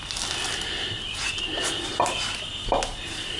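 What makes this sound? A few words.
motorcycle wheel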